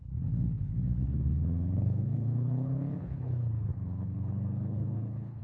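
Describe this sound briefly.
Subaru GD Impreza's flat-four boxer engine through a titanium cat-back exhaust. The car passes close.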